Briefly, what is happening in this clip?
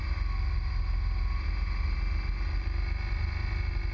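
Motorcycle engine running at road speed, its pitch rising and falling with the throttle, under heavy wind rumble on the bike-mounted camera.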